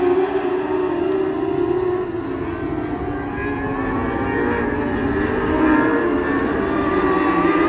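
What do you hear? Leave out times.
Several dwarf race cars' motorcycle engines running at high revs around the oval, their pitches rising and falling as the cars pass.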